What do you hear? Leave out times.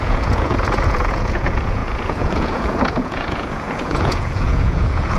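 Downhill mountain bike riding fast over a rough dirt-and-rock trail: tyres rumbling over the ground with scattered knocks and rattles from the bike, and wind buffeting the action camera's microphone.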